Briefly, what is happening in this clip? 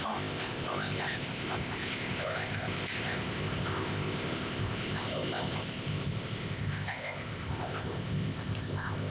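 Steady street traffic, a constant hum of passing motorbike and car engines, with indistinct voices of people talking nearby.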